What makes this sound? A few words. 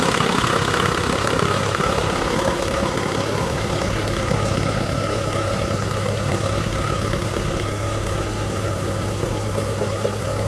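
excavator engine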